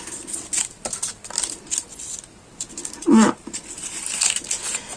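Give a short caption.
A small strip of paper handled and folded by fingers: quiet rustling and light clicks.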